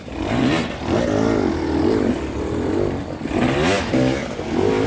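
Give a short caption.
Several enduro dirt bikes climbing a steep slope, their engines revving up and falling back again and again as the riders work the throttle.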